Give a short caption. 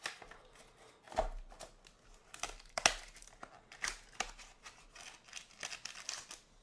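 Clear plastic shrink-wrap on a Topps Museum Collection card pack being torn off and crinkled by hand, in irregular bursts of sharp crackles.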